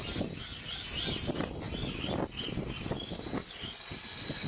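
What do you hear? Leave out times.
Tamiya TA01 radio-controlled drift car's electric motor and gear drivetrain whining as it is driven.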